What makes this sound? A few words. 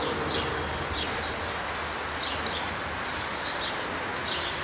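bird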